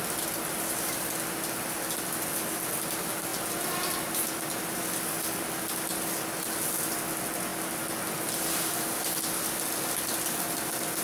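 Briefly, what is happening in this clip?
Food sizzling on a hot grill.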